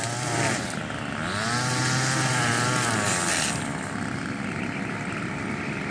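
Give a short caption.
Gas string trimmer running and cutting tall grass.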